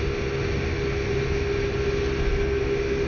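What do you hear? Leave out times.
Boat engine running steadily at speed, a loud drone over water rushing past the hull.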